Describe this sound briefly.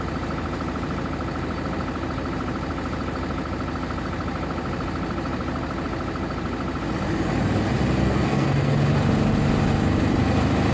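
A 1999 NovaBus RTS transit bus's Cummins ISC diesel engine, heard from inside the bus, running at a steady idle.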